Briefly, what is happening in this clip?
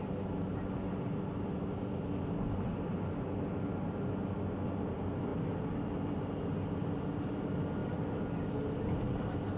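Steady engine drone and road noise inside a moving vehicle's cabin at cruising speed, with a low held engine hum.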